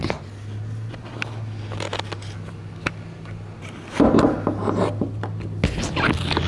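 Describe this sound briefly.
A metal spoon scraping and clicking against a plate of mac and cheese: scattered light clicks.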